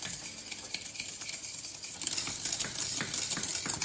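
Wire whisk stirring thick chocolate custard in a small stainless-steel saucepan, its wires scraping and clicking against the pan in many quick strokes. The custard has thickened and is almost ready.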